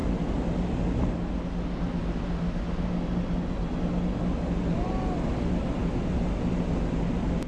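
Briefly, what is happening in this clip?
Steady low drone of a large ferry's engines, with wind rushing over the microphone.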